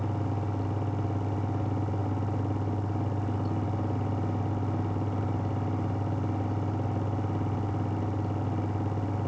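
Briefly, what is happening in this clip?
A loud, steady machine hum with a strong low drone and a buzzing, motor-like texture, unchanging in level or pitch.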